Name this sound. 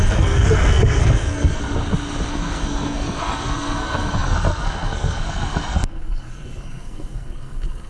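boat, underwater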